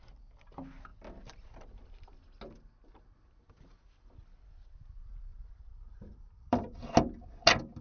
Sound effects > Vehicles
Ford 115 T350 - Hood opening (and stucked open)
115, 2003, 2025, A2WS, August, Ford, Ford-Transit, FR-AV2, Mono, Old, Single-mic-mono, T350, Tascam, Van, Vehicle